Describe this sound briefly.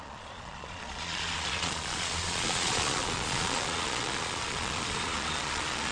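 A 4x4's engine drones low as the vehicle drives through deep mud.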